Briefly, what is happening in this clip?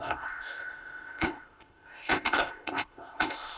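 Handling noise from a hand-held camera.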